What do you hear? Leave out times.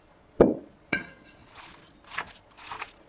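Pots, dishes and utensils being handled while cooking: a spoon stirring and tapping in a pot.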